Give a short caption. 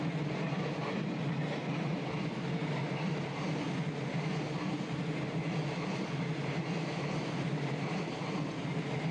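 Freight train of mostly empty flatcars rolling past steadily, its wheels rumbling on the rails.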